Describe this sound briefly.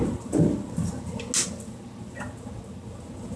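Scattered light clicks and taps as stiff copper electrical wires are bent and handled against a metal junction box, with two sharper clicks standing out. A low steady hum runs underneath.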